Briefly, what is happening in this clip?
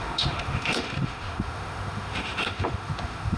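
Kitchen knife slicing an onion on a wooden cutting board.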